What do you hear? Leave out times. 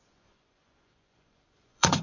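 Typing on a computer keyboard.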